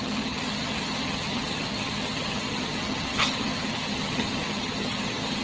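A steady whirring hum and hiss, with a single short click about three and a half seconds in.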